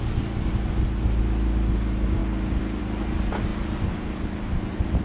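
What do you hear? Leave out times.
Small aluminum fishing boat running under motor power, with the outboard engine's steady hum and water rushing along the hull.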